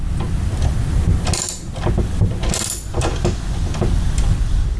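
Hand socket ratchet clicking in quick runs as bolts are ratcheted tight, with two sharper metallic clicks partway through.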